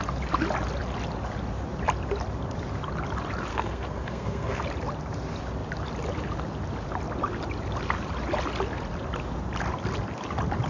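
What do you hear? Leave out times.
A wooden canoe being paddled on calm water: irregular small splashes and trickles from the paddle and water along the hull, over a steady low rumble.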